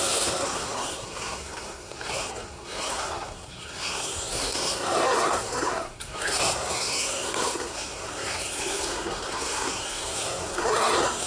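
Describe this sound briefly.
1:16 RC truck driven by an airsoft AEG electric motor (EG1000 type) on a 7.4 V LiPo, running at high revs. Its high-pitched whine rises and falls again and again as the truck accelerates and slows.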